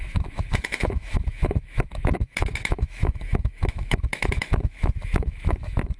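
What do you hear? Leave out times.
Dense, irregular small-arms gunfire in a firefight.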